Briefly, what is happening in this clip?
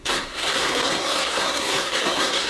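A crinkling plastic bag of Cheetos being tipped out, the crunchy snacks pouring into a pot in crackly bursts, with several sharp knocks along the way.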